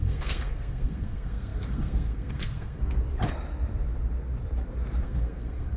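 Steady low rumble of handling and walking noise on a body-worn camera's microphone, with a few sharp clicks and knocks as a glass door is pushed open and the wearer steps out onto a stone landing.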